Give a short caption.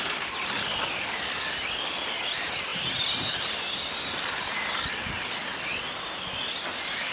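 Several electric on-road RC racing cars with brushless motors lapping a track. Their high-pitched motor whines overlap, rising and falling as the cars accelerate and brake.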